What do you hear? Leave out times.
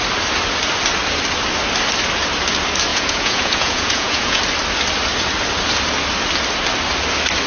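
Steady rain falling.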